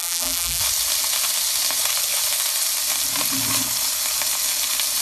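Cubes of saikoro (diced beef) steak sizzling in hot oil in a frying pan: a steady, crackling hiss, with a brief low bump a little under a second in.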